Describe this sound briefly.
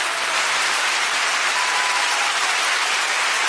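Large crowd applauding, a steady dense clapping that holds at one level throughout.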